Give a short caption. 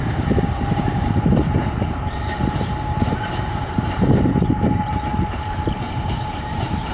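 MÁV M41 diesel-hydraulic locomotive hauling passenger coaches as it pulls away: a steady whine slowly rising in pitch over a rumble, with the wheels clattering over rail joints and points in several heavier bursts, the whole growing quieter as the train draws away.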